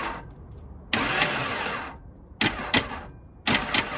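Starter motor on a 1978 Datsun 280Z's L28 inline-six bumped four times in short bursts, each opening with a sharp click and then a fast whir as the engine spins over freely with its spark plugs out.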